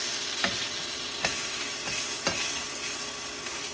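A utensil smashing a grilled cheese sandwich down in a hot buttered frying pan, making three sharp knocks, over the steady sizzle of the frying.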